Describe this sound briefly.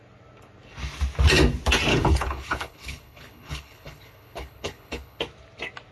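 A pet crocodilian chewing and crushing feed chicks in its jaws.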